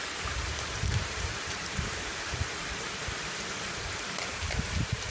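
Steady rushing hiss of Chisuji waterfall, a low, wide fall of many thin streams of water. A few soft bumps and sharp clicks come over it, the clearest click about four seconds in.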